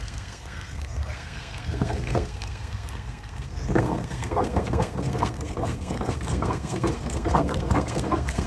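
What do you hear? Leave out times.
Spoon stirring and scraping thick cooked flour paste in a pot: a few scattered clicks.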